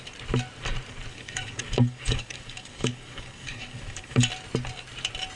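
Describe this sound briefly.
Footsteps of a walker on a snowy path.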